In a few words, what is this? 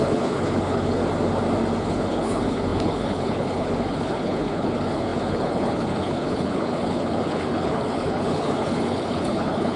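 fire engine siren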